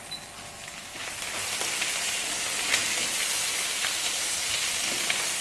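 Endive leaves frying in hot butter in a frying pan: a steady sizzle that grows louder about one and a half seconds in, with a few faint ticks.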